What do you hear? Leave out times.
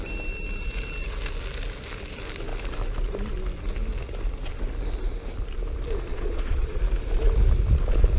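Xiaomi Mi Scooter Pro 2 electric scooter riding along a gravel path.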